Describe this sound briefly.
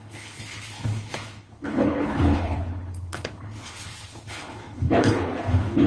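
Silicone spatula stirring thick dal-and-rice batter in a steel bowl, in a few separate swishing strokes.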